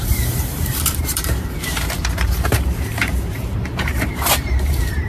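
Scattered light clicks and knocks of a plastic door sill trim strip being handled and set down along the door opening, its plastic clips being lined up with their holes in the body. A steady low rumble runs underneath.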